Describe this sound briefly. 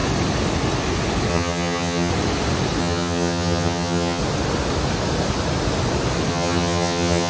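Stream rapids and a waterfall: a steady, full rush of white water pouring over rocks.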